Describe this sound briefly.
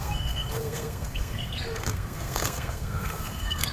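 Crinkling of a black plastic polybag and loose soil scraping as hands press potting soil around a transplanted seedling, many short crackles.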